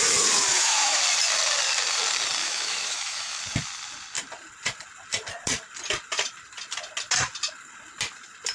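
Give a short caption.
Handheld corded electric drill boring into metal square tubing in two runs.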